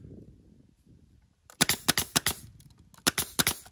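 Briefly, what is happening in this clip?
Nail gun firing fasteners through an OSB gusset plate into a wooden truss joint: four quick volleys of sharp shots, three to six in each.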